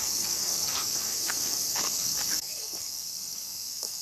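Cicadas in a loud, steady, high-pitched chorus. About two-thirds of the way through it drops abruptly to a somewhat quieter level.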